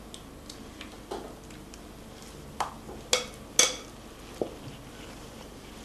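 A spoon scraping and tapping against a glazed ceramic bowl as a thick cream, egg and grated-cheese topping is scraped out of it: a handful of short, light clicks, the loudest a little past the middle.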